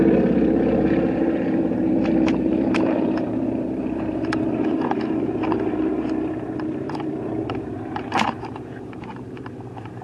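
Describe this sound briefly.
Twin-engine propeller plane flying overhead.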